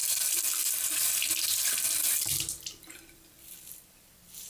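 Bathroom sink tap running into the basin, shut off after about two and a half seconds.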